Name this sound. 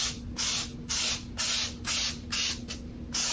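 foam on paper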